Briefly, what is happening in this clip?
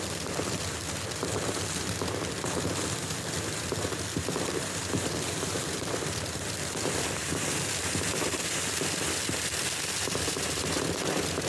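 Black Cat 'Cat Fight' firework fountain burning, a steady spray hiss full of rapid crackling pops.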